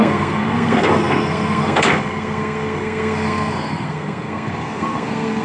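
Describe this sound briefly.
Tracked excavator's diesel engine running steadily, with a whine that rises and drops away at intervals and several sharp knocks scattered through.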